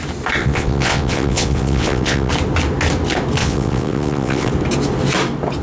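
A deck of tarot cards being shuffled in the hands, with cards laid out on a cloth: an irregular run of short flicks and snaps, the loudest about five seconds in.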